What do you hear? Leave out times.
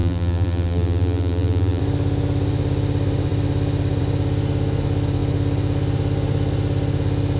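Toyota 1UZ-FE 4.0-litre V8 idling steadily, heard from the driver's seat of the pickup it is swapped into.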